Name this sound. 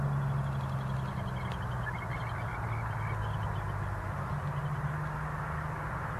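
diesel locomotive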